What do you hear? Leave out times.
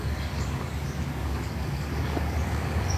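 Outdoor ambience.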